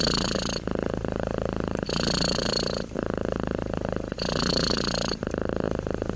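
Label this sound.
cat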